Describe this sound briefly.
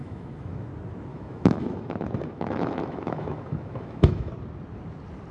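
Aerial fireworks shells bursting one after another.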